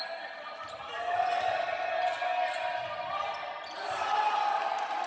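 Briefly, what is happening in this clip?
Basketball bouncing on a hardwood gym floor during play, with voices shouting that echo in the large hall.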